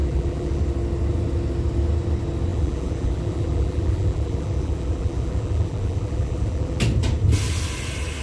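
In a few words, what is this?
tram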